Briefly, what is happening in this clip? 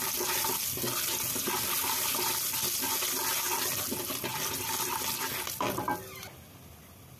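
Hot oil sizzling in a kadai while a wooden spatula stirs and scrapes, after a quieter stretch of light clinks and taps.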